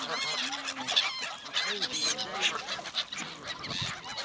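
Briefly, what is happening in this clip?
A flock of Canada geese honking together with many gulls calling, a dense, continuous din of overlapping calls from birds crowding in to be fed.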